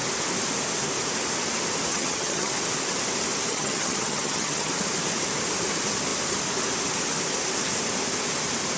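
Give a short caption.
Shallow mountain stream rushing over rocks and boulders in small cascades: a steady, hissy rush of water that does not change.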